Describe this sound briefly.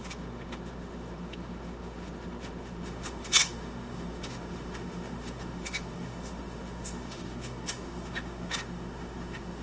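Metal clicks and scrapes of hand tools and parts as a motorcycle voltage regulator is unbolted and worked off its mount.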